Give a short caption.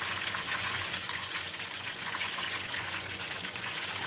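Hot oil in a deep karahi sizzling and crackling steadily as the finished chicken and potato pieces are deep-fried and lifted out with a slotted steel skimmer.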